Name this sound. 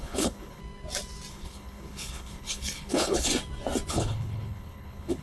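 bubble wrap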